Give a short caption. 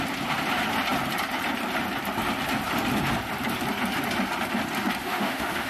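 Hydraulic excavator running while its bucket dumps sand and rocks into a dump truck's steel bed.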